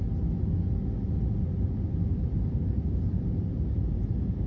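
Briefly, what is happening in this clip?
Steady cabin noise of an Airbus A320 in flight: a low rumble of engines and airflow.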